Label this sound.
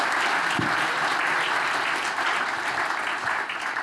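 applause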